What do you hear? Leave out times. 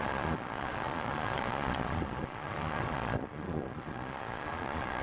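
Steady rushing jet noise from the Rolls-Royce Trent 700 engines of an Airbus A330-300 airliner moving along the runway, with wind buffeting the microphone.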